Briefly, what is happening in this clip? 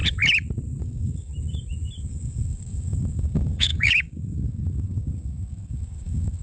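Sooty-headed bulbul calls.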